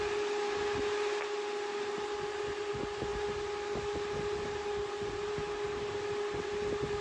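Brushless outrunner electric radiator fan from a 2016-on Camaro SS running steadily on a PWM test controller: a steady motor whine over the rush of air, with low gusts of airflow on the microphone.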